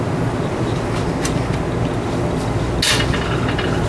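A sharp clack of a hard object knocking on a hard surface about three seconds in, with a brief ringing after it, preceded by a couple of faint ticks. A steady low background hum runs underneath.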